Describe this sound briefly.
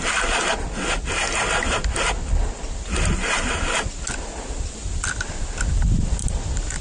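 Fishing reel being wound in irregular bursts while a hooked carp is played, a rasping, rubbing whir with scattered clicks.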